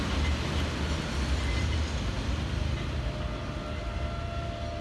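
Container freight train rumbling away along the line, the sound fading steadily as the train recedes. A faint steady tone joins about three seconds in.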